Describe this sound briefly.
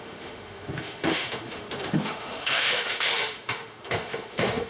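Irregular metal clanks and knocks of bakery work at a stainless-steel bench, as bagel dough is cut with a scraper and weighed on a scale with a metal pan.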